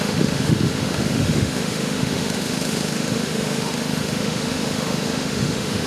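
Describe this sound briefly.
Steady mechanical hum of a small engine running.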